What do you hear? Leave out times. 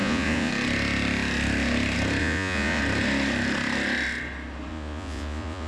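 Forestry mulcher grinding trees.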